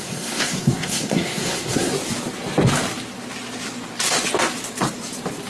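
A few faint, scattered taps and scuffs of a chicken's claws stepping on a hard floor, in a quiet room.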